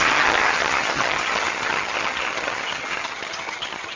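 Audience and jury applauding, the clapping slowly dying away.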